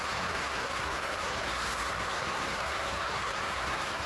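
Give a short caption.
Steady rush of a large volume of air moving through a commercial VAV box and its ductwork, loud enough to drown out other sounds.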